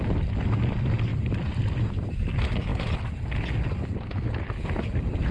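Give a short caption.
Wind buffeting the microphone over the rumble, knocks and rattles of a mountain bike's tyres, suspension and drivetrain running fast over rocky singletrack.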